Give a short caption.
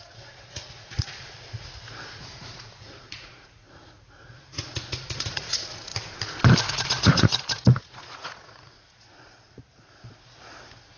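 Footsteps crunching through dry leaf litter, with scattered cracks of twigs.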